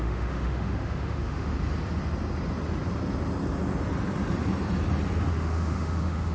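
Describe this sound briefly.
Komatsu bulldozer's diesel engine running steadily.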